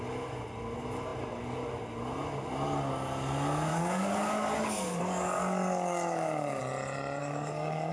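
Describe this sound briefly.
Ford Escort hatchback's engine pulling away under throttle.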